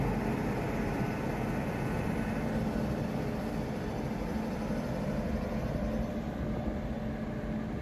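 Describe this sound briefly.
An Indian Railways WAP-7 electric locomotive and its coaches rolling past close by: a steady rumble of wheels on rail.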